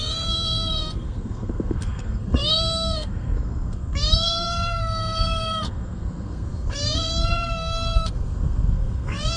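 Black-and-white stray kitten meowing over and over, crying out insistently. There are five drawn-out meows about a second apart, and the third is the longest.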